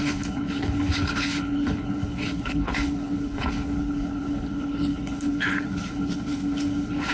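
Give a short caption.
Hands squeezing and patting raw ground beef into small patties.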